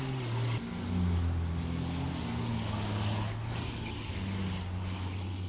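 Sisu Nasu articulated tracked carrier, re-powered with a Cummins 6.7 diesel, driving along pavement with its engine running under load; the engine note steps up and down in pitch a few times.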